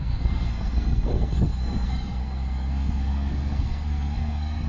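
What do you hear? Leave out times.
Diesel engine of a loaded Tata tipper truck running as the truck drives off.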